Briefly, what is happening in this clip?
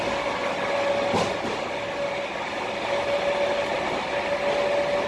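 ET2M electric multiple unit running at speed, heard inside a passenger car: a steady rolling rumble of wheels on rails.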